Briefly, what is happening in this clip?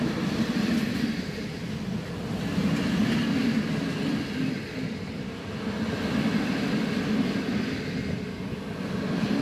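Passenger train approaching, its noise building.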